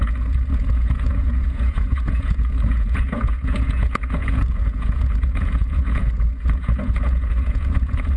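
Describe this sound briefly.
Mountain bike riding fast down a rough trail, heard from a camera mounted on the bike: steady wind noise and tyre rumble with frequent knocks and rattles from the bike over bumps.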